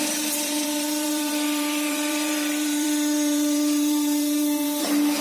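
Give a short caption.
Gas cylinder homogenizer running: its drive motor gives a steady, loud whine.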